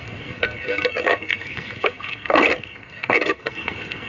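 Cooking sounds at a clay curry pot: a few short knocks and scrapes, the loudest about two and a half seconds in, as spice powders fry in oil and water is added to start the fish curry base.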